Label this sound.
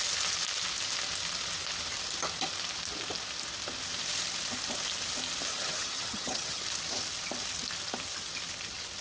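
frying onions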